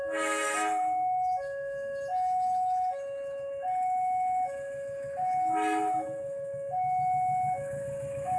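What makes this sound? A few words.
crossing bell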